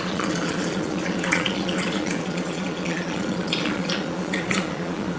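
Fizzy lime soda poured from a jar into a glass, a faint pouring trickle with scattered crackling of bursting bubbles. A steady low hum sits underneath.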